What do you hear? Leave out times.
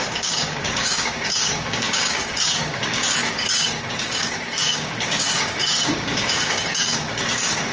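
Automatic band saw blade sharpening machine at work.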